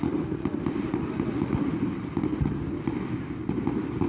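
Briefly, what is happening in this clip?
Fireworks display, with bangs and crackles going off in quick succession and without a pause.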